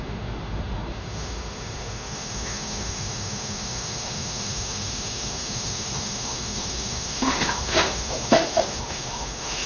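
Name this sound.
griddle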